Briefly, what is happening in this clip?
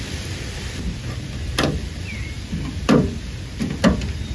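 Knife cutting frog legs and knocking on the hard surface beneath: several sharp knocks.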